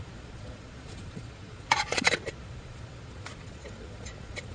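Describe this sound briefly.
Sharp clinks and rattles of small hard objects being handled.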